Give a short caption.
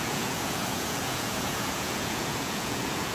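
Water pouring over a dam's spillway gate and crashing into the churning pool below: a steady rushing roar.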